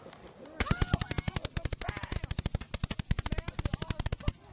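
Firework on the ground going off in a fast string of sharp cracks, more than ten a second. It starts about a second in and stops shortly before the end.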